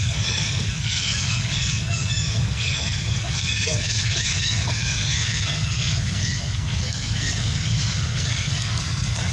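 Outdoor pond ambience: many high chirping and squeaking animal calls over a steady low rumble, with a few brief splashes of macaques moving in the water near the end.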